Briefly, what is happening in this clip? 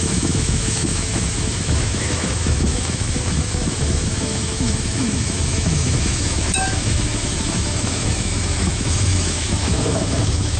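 Jerk chicken sizzling steadily as it cooks over the heat.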